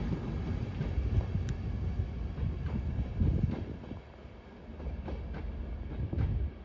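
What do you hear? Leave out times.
Diesel-hauled train pulling away, a Class 67 locomotive's two-stroke V12 engine working with Mk4 coaches.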